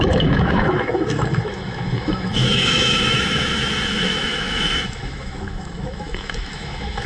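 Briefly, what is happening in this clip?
Scuba diver breathing through a regulator, heard underwater.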